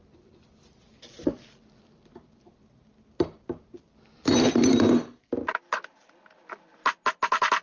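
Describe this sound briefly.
Handheld rotary tool running against the steel of a pipe wrench.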